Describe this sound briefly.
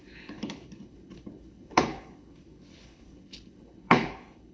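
18-volt cordless drill/driver running in several short bursts as it drives the mounting screws of a wall light switch into the electrical box, the motor's pitch sliding up and down as it speeds up and slows. Sharp clicks and knocks fall between the bursts and continue after them.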